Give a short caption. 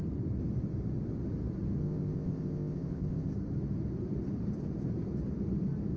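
Steady in-flight cabin noise of an Embraer ERJ-190 airliner: a constant low rumble of its GE CF34-10E turbofan engines and airflow past the fuselage, heard from a window seat inside the cabin.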